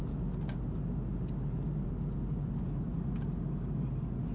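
Steady low drone of an Airbus A330-300 cabin in flight, the engines and airflow. A few faint light clicks, around half a second in and again past three seconds, from handling the meal packets on the tray.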